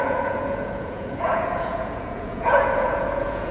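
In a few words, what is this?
dog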